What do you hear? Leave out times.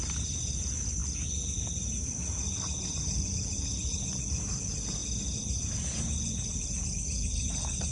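Night insects, crickets among them, calling without pause.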